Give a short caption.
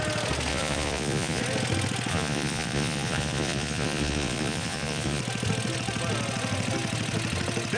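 Small single-cylinder Briggs & Stratton lawn-mower engine running with a rapid firing beat, driving an off-road go-kart as it crawls over rocks and brush.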